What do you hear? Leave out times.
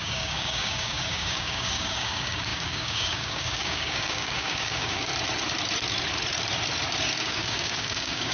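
Garden-scale model diesel train running on outdoor track: a steady low rumble.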